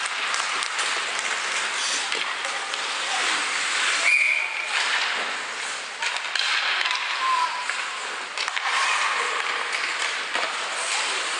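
Ice hockey play on an indoor rink: a steady scraping of skates on the ice, with scattered clacks of sticks and puck. A short high tone sounds about four seconds in.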